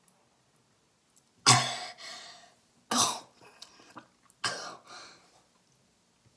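A person coughing loudly three times, about a second and a half apart, in the middle of chugging water out of a shoe.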